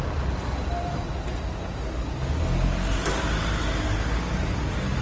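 Low, uneven rumble of urban outdoor background noise.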